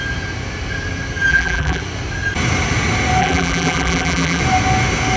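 2004 Toper TKM S30 30-kilo drum coffee roaster running, its drum turned by a roller chain and sprocket: steady machine noise with a short metallic squeak recurring about once a second. The noise gets louder about two seconds in.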